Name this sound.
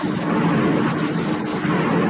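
spray gun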